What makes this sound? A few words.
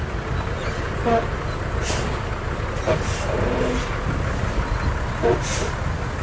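dump truck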